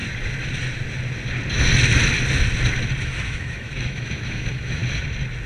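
Skis sliding and scraping over packed piste snow, a steady hiss that swells for about a second around one and a half seconds in, with wind rumbling on the camera's microphone.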